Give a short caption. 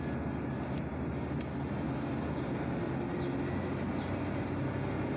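Steady idling jet engine noise from airliners on the ramp, with a low steady hum underneath.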